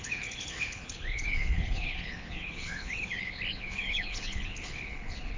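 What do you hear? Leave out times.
Many small birds chirping and trilling over each other in forest, above low rustling and scattered knocks of someone moving through the undergrowth.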